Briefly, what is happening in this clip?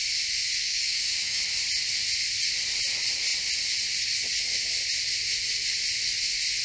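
A chorus of cicadas buzzing steadily in one continuous high-pitched drone.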